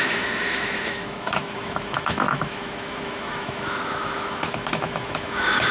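Scattered light clicks and knocks of handling as the camera is moved, a few in quick succession about two seconds in and more near the end, over a faint steady hum.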